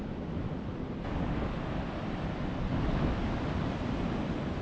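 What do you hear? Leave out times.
Ocean surf washing against a rocky shore, swelling and easing as the waves come in, with wind rumbling on the microphone.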